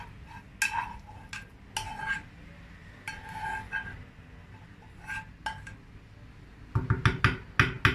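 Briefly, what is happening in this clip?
Metal spoon scraping and clinking against a saucepan as potato filling is spooned out of it, each stroke a short ringing clink.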